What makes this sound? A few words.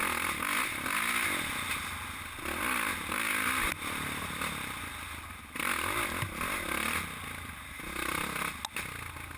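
dirt bike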